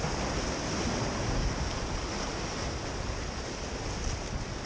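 Ocean surf washing and breaking against the boulders of a rock jetty, a steady rush of water, with wind rumbling on the microphone.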